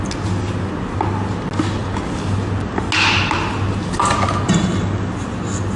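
Light knocks and taps of a silicone spatula and a small bowl against a stainless steel mixing bowl as melted butter is scraped in: about five taps, the loudest about halfway, one leaving a brief metallic ring. A steady low hum runs underneath.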